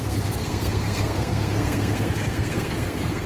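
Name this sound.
waterfall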